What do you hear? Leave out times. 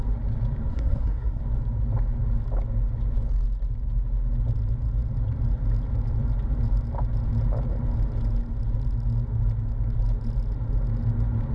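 Porsche 997 flat-six car driving at steady speed, heard from inside the cabin: a continuous low rumble of engine and road noise.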